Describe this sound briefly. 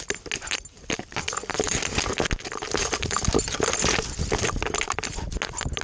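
A dog running through dry grass and reeds, heard right at the camera strapped to its chest: a constant jumble of quick paw footfalls and dry stalks brushing and scraping over the camera housing.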